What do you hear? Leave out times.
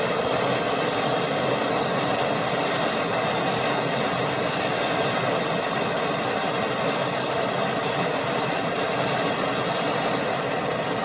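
A few faint clicks and handling knocks.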